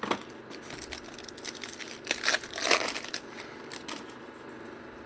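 Foil wrapper of a trading-card pack crinkling and tearing as it is opened by hand. The crackling comes in clusters, loudest around two and a half seconds in, then dies away to faint handling.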